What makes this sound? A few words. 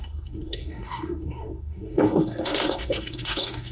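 hand tools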